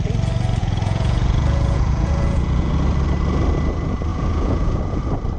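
Engine and road noise heard from a moving vehicle: a steady low rumble with a faint whine that rises slowly in the middle, as the vehicle picks up speed.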